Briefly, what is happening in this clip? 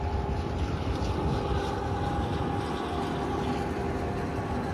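Southern Shorthaul Railroad diesel-electric locomotives hauling a freight train past.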